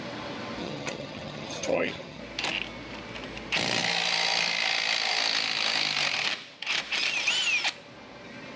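Cordless 18-volt impact wrench hammering for nearly three seconds, starting about three and a half seconds in, breaking loose a rusty brake caliper bracket bolt.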